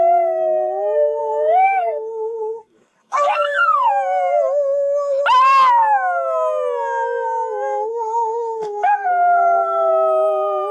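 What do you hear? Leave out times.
A schnauzer howling along in long wavering notes that swoop up and slide back down, with a few short breaks for breath. Under the howls a woman sings, holding lower, steadier notes.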